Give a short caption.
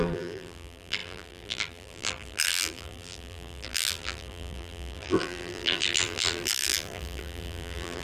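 Socket ratchet on a long extension clicking in short bursts, with pauses and a few louder clatters, as the nuts on an engine's rear main bearing cap are run down by hand before torquing.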